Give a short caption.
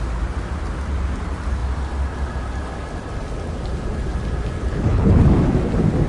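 Steady rain with rolls of thunder.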